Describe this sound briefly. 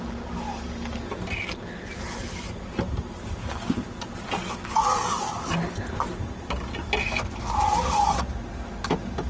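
A wooden stick scraping as it is pushed down into fireworks mortar tubes in a rack, one tube after another: about six or seven rasping strokes, with sharp knocks of wood against the tubes in between.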